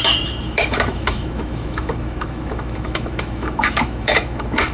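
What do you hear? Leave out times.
Irregular light clicks and knocks of a flat beater being handled in a stainless steel mixing bowl and fitted onto the shaft of a stand mixer's tilted-up head.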